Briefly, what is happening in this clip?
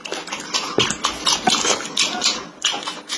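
Close-miked eating: wet chewing and lip-smacking clicks on fried chicken and noodles.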